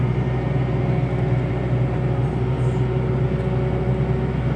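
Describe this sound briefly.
Volvo L60F wheel loader's diesel engine running, heard from inside the cab while the machine drives with a load of timber on its forks, with a whine that wavers in pitch.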